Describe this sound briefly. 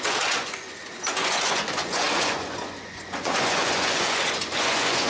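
CAT compact excavator working.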